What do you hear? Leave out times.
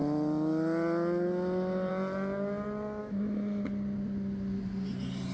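Sport motorcycle engines accelerating out of a hairpin bend.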